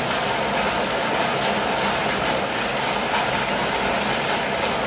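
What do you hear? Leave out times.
Steady rain on a campervan's roof and windows, heard from inside as an even, unbroken wash of noise.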